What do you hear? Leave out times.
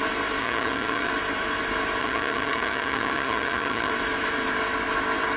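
Motorcycle engine running steadily at highway cruising speed, mixed with constant wind and road noise picked up by a vehicle-mounted action camera.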